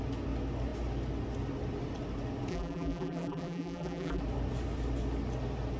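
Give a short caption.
Steady low mechanical hum of restaurant dining-room equipment, with faint scattered clicks from eating.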